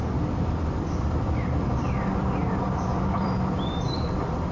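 Small birds calling: a few short falling whistles around the middle and a higher rising note near the end, with a faint high chirp repeating about once a second. Under them runs a steady low rumble.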